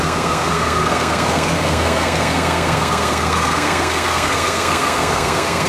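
Heavy off-road truck's engine running steadily under load as it pushes through deep mud.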